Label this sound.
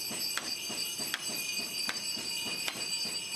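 axe handle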